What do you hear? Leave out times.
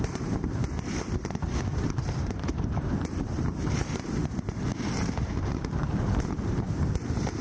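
Large fireworks display: shells bursting in a loud, dense barrage of many overlapping bangs and crackles.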